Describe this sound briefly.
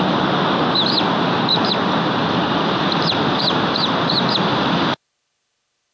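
Short, high bird chirps come scattered singly and in small clusters over a steady background hiss.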